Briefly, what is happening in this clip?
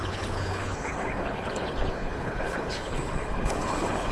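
Steady outdoor background noise, with a few faint, brief high chirps.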